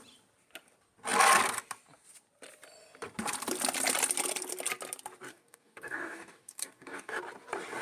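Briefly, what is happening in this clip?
Hands squelching and slopping through a wet slurry of fresh cow dung and cow urine in a plastic bucket. The mixing comes in uneven wet bursts.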